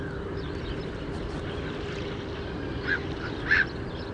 Eijsden, Netherlands - Eijsden Parabola
Birds on and around the water. Traffic from the Belgian side of the river, Church Bell.